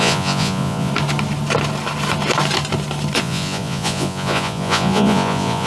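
Sheet of card being folded and creased by hand: scattered light crackles and taps of paper handling, over a low steady hum. A faint steady tone comes in near the end.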